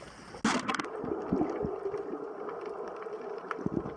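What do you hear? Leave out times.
Underwater sound picked up by a diving camera: a muffled, rumbling wash with gurgles, irregular low thuds and scattered faint clicks.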